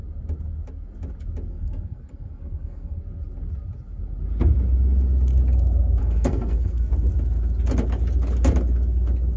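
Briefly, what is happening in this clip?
Towing vehicle's engine pulling under load.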